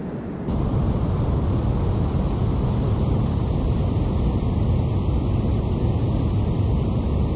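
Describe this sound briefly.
Steady rushing roar of a whitewater rapid pouring over a steep drop.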